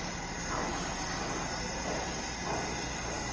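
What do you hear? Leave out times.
Steady mechanical drone of the ferry Ritsurin's machinery and ventilation, heard inside a passenger deck: an even rushing noise with a high hiss on top and a low hum underneath.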